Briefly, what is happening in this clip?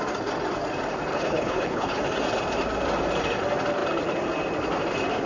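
Steady background din of a busy exhibition hall: a continuous mix of distant voices and running machinery, with a faint steady high whine.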